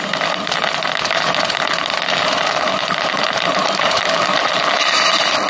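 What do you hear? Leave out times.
Road bicycle riding on asphalt, heard through a camera mounted on the bike: a steady hiss of tyres and wind, with frequent rattling clicks as the mount jolts over the road.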